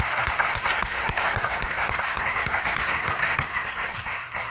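Audience applauding: many hands clapping together, thinning out and dying away near the end.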